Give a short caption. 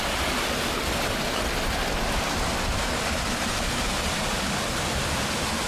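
Steady rush of flowing mountain water.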